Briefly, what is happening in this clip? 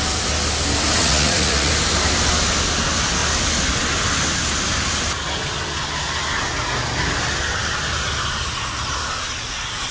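Steady open-deck noise on a ship: a rushing hiss over a low, even hum.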